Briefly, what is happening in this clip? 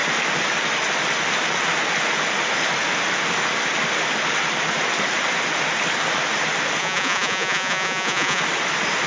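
Steady rain falling on dense tropical foliage and a wet paved driveway: an even, unbroken hiss of drops with no let-up.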